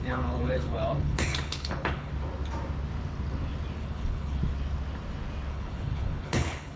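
A few sharp metal clicks, then one loud hammer tap about two-thirds of the way in, as a U-joint and its retaining clip are worked into a driveshaft yoke. A steady low hum runs underneath.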